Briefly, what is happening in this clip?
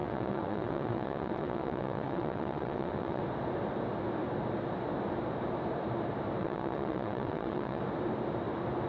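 Steady in-flight cockpit noise of an Eclipse 500 light jet: airflow over the cabin and its two Pratt & Whitney Canada PW610F turbofans make an even rush with a constant drone underneath, unchanging throughout.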